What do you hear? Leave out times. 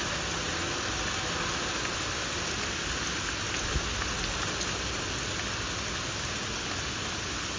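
Steady rain falling, an even hiss.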